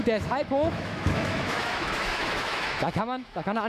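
Audience applauding for about two seconds after a table tennis point, with voices just before and after.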